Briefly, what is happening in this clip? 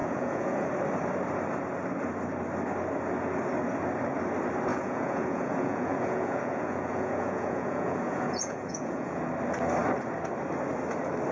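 Steady running noise of an old wooden-bodied tram heard from inside the car: wheels rumbling on street rails with the body rattling.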